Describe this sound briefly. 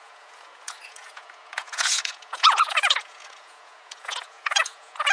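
Fast-forwarded handling noise as a Celestron 8-inch Schmidt-Cassegrain tube is lifted and fitted onto an equatorial mount: a series of short, high, chirpy squeaks and scrapes.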